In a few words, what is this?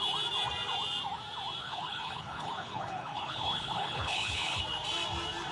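siren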